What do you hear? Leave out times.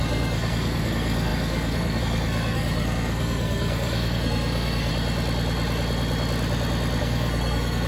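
International 1066 tractor's turbocharged six-cylinder diesel running steadily as the tractor is driven.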